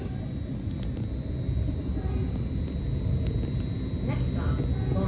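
Caltrain passenger car in motion, heard from inside: a steady low rumble of the train running on the rails, with a thin steady high tone and a few faint clicks.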